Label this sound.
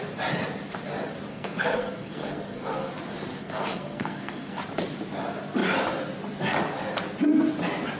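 breathing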